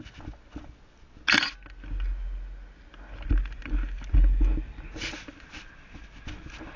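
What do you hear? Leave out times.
Handling noise on a GoPro's microphone.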